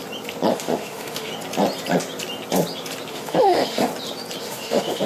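Mini pigs grunting as they eat pellets from a shared bowl: short separate grunts about once a second, one near the middle with a wavering pitch.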